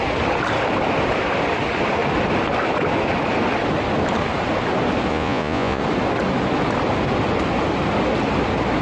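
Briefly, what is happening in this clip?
Shallow stream water running steadily.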